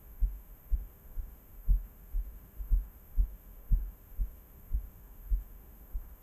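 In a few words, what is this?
footsteps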